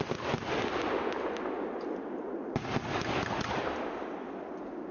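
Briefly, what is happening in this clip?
Nova Fireworks "Big Boy" fireworks firing shot after shot.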